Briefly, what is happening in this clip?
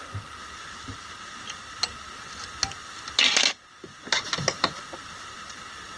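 Metal fly-tying tools handled at the vise after a whip finish.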